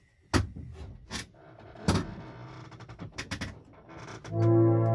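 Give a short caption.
Clicks and knocks of a player settling at a harmonium (reed organ).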